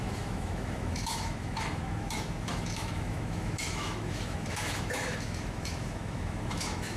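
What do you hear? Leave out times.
Irregular clinks and clatters of kitchen utensils against plates and trays as food is plated at a kebab counter, over a steady low hum.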